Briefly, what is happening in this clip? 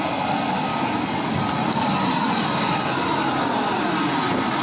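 Chinook twin-rotor helicopters running nearby: a steady, dense engine and rotor noise with a high whine and slow pitch glides.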